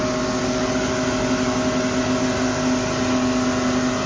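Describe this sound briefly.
Dodge Dakota pickup's engine held at high revs in a burnout, its rear tire spinning on the asphalt.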